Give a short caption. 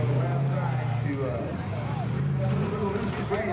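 Off-road buggy engine revving in repeated bursts as it climbs a rocky hill, the pitch rising and falling with each blip of throttle.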